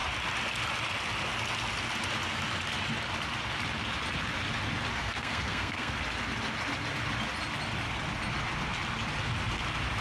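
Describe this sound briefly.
Model railway trains running on the track.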